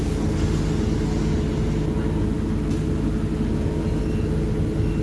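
Bus engine and running noise heard from inside the passenger cabin as the bus moves: a constant low hum with a steady tone.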